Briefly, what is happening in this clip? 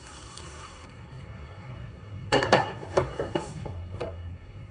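Chef's knife chopping green chillies on a plastic cutting board.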